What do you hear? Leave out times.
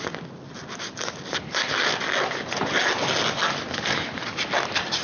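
Scissors snipping through old gazebo canopy fabric, a run of short, irregular cuts mixed with the rustle of the fabric.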